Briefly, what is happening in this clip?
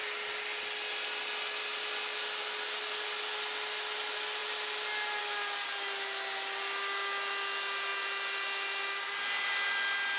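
Milwaukee plunge router running at full speed with a steady high whine, milling the cast-iron and steel sole of a block plane.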